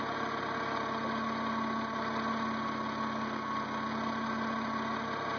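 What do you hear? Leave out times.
International Cub tractor's four-cylinder engine running steadily at a constant speed as it pulls a cultivator through the rows.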